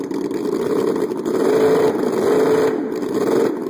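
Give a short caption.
Miniature V8 model engine running at a fast idle, revved up in short blips several times.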